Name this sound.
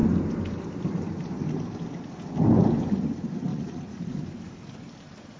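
thunder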